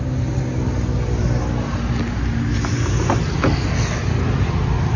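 A steady low rumble with two sharp clicks just over three seconds in, as a Toyota Corolla's rear car door latch releases and the door swings open.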